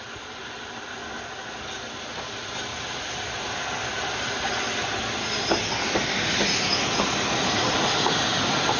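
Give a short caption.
BR Standard Class 8 steam locomotive 71000 Duke of Gloucester drawing slowly in with a coach, getting steadily louder as it approaches.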